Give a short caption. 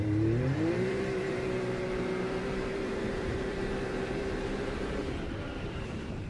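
Can-Am Maverick X3 Turbo's turbocharged three-cylinder engine launching at full throttle from a standstill in four-wheel drive: it idles.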